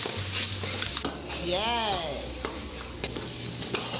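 Oxtail and chopped onion sizzling in a hot wok while a metal spoon stirs them, scraping and clicking against the pan. About two seconds in there is a short squeal that rises and falls in pitch.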